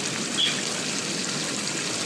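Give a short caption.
Galapagos giant tortoise biting and tearing leaves held out by hand, giving a few short, crisp leafy crunches over a faint steady hiss.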